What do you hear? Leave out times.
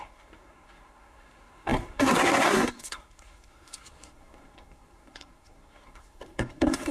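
Tools and parts handled under a truck during an oil change: faint clicks and handling noises.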